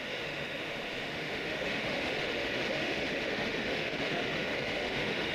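Rushing water of a waterfall: a steady hiss that swells to its loudest about two-thirds of the way through and eases near the end, with a faint chord of sustained high tones over it.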